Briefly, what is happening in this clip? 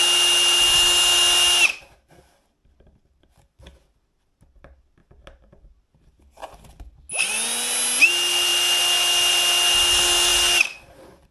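Power drill boring small pilot holes in a scooter mudguard.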